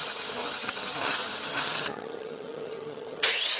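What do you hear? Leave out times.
MIG welder laying a bead along a seam between two steel plates.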